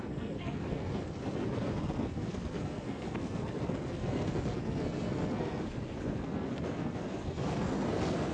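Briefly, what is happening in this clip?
Wind buffeting the microphone over the steady rush of churning river water and the roar of the waterfall, filmed on an open boat deck close below the falls.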